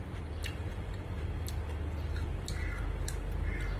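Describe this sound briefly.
A person eating rice and omelette with her fingers: chewing with many scattered sharp lip smacks and mouth clicks, over a steady low hum.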